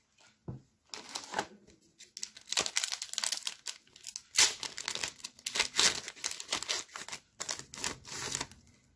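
Pokémon trading card booster pack wrapper being torn open and crinkled in the hands: a dense, irregular run of crackling rustles that starts about a second in and stops shortly before the end.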